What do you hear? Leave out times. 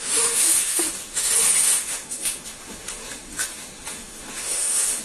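Close-miked eating by hand: fingers squishing and mixing rice on a plate, and chewing, in soft wet bursts with a few small clicks.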